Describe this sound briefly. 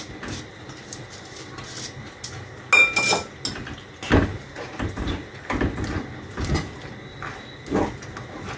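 A spatula scraping and knocking in a non-stick pan as boiled penne is mixed into thick red sauce: a busy run of short scrapes and taps.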